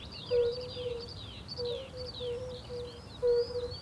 Morasko, pond near Poligonowa road - pond life and military
no idea what sort of animal makes the continuous, pulsating, whining sound. it stopped immediately as i made a step forward and got back on sounding again as i back retreated. a military helicopter mixes in later in the recording.